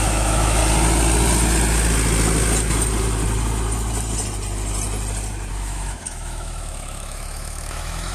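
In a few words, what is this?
tractor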